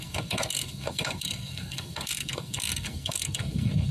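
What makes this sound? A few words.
ratchet wrench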